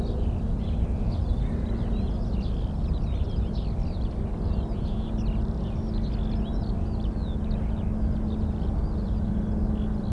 Tempelhofer Feld, Berlin - spring morning ambience
spring morning ambience on Tempelhofer Feld, old airport area. Many Eurasian skylarks (Alauda arvensis) in the air, and distant rush hour noise from the Autobahn A100
(SD702, S502 ORTF)